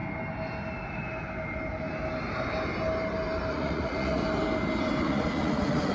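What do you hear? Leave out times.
Airbus A320neo jet airliner passing low overhead on final approach.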